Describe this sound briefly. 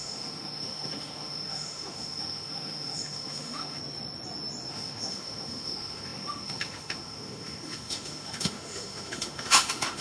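Steady high-pitched insect drone, one unbroken tone, over a low background hiss.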